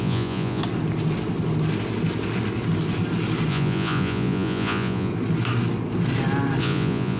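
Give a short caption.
Kitchen knife cutting processed cheese on a ceramic plate, the blade clicking against the plate now and then, over a steady low hum.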